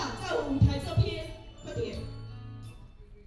Dawu St., Dawu Township, Taitung County - Tribal evening
Karaoke, Traffic sound, Dog barking, Tribal evening
Taitung County, Taiwan, 2 April 2018